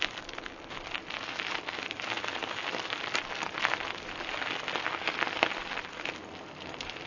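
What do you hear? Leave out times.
Bicycle tyres rolling over a gravel path, a dense crackle of small stones under the wheels that swells and eases several times.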